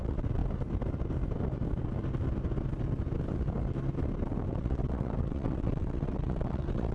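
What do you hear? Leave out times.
Wind buffeting the microphone over a small motorcycle's engine running steadily at cruising speed, with a faint steady engine note held through most of it.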